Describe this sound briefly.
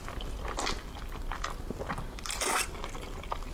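Close-miked slurping and chewing of saucy instant noodles: several noisy slurps.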